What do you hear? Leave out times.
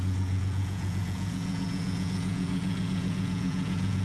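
1960 Plymouth Valiant's straight-six engine idling steadily, its exhaust open and loud because it has no muffler.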